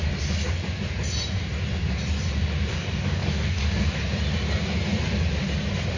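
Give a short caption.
A train passing close by, its wheels running steadily over the rails throughout.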